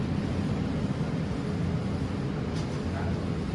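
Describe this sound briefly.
Steady low rumble of a commercial kitchen's exhaust hood and lit gas range burners, with a few light clinks of tongs and pans.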